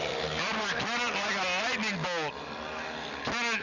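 Speedway bikes' 500cc single-cylinder engines at full throttle as a pack of four launches from the start, their notes rising and falling again and again with the revs as they accelerate away.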